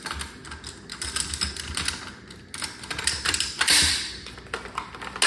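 Metal clicking and sliding of a Colt AR-15 A2 HBAR's bolt carrier group and charging handle being fitted back into the upper receiver during reassembly, with two sharp metallic clacks about four seconds in and near the end.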